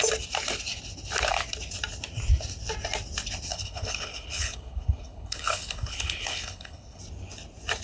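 Folded paper slips rustling and crinkling against a plastic bowl as a border collie noses through them, in faint, irregular rustles and small clicks that pause for about a second near the end.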